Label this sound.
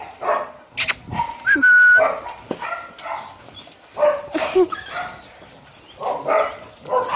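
dog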